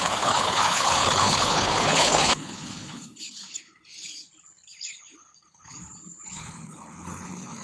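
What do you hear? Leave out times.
JCB backhoe loader's diesel engine running loud and steady.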